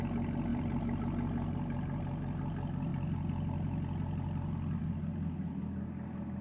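Supercharged 6.2-litre LT4 V8 of a 2017 Chevrolet Camaro ZL1 idling through an MBRP aftermarket exhaust, heard at the tailpipes: a steady, mean-sounding idle that settles a little lower about two seconds in.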